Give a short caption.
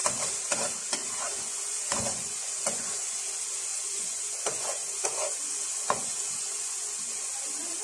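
Cooked glutinous rice being stirred with a wooden spoon in a pot of hot, bubbling melted-sugar syrup: a steady sizzling hiss with irregular knocks and scrapes of the spoon against the pot.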